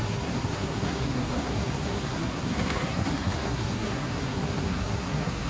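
Steady, loud rush of whitewater churning over rocks in the tailwater below a river dam.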